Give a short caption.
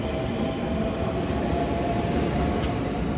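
521-series electric multiple unit pulling away from the platform: its inverter-driven traction motors whine, the pitch climbing as the train gathers speed, over the rumble of the cars rolling past.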